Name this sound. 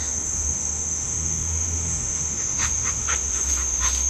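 dog digging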